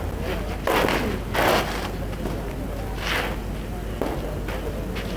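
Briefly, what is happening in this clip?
Tennis ball being struck by rackets and bouncing on a clay court during rallies: a series of sharp pops.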